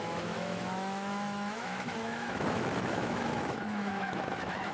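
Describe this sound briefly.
Onboard, inside the cabin of an AE86 Trueno drift car: its Nissan SR20DET turbocharged four-cylinder is driven hard.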